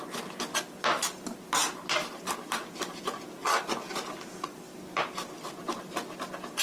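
Kitchen knife mincing garlic on a cutting board: irregular sharp taps of the blade on the board, a handful of louder chops among lighter ones.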